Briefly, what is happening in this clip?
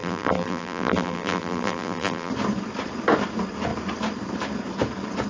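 Kitchen knife chopping vegetables on a wooden cutting board: sharp knocks of the blade on the board at uneven intervals.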